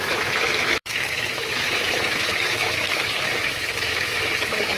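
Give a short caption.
A stream of running water pouring into a large aluminium basin and splashing as two whole raw chickens are rubbed and rinsed in it by hand. The water sound runs steadily, broken by three brief cuts.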